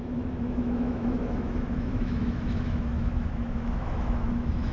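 Car rolling slowly across a gravel lot, heard from a hood-mounted camera: a steady engine hum over low rumble and tyre noise on gravel. The hum cuts off near the end and the sound drops away.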